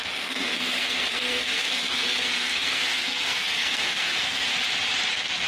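Model Virgin Pendolino train running past on model railway track: a steady hissing rumble of wheels on rails and motor that swells through the middle as it passes and eases off again.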